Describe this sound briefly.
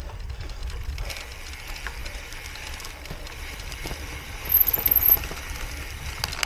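Cyclocross bike rattling and clicking over rough ground, with a steady low rumble of wind and ride noise on the microphone.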